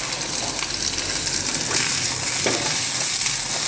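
Sliced fennel frying in hot oil in a skillet over a medium flame: a steady sizzle, with a few faint ticks.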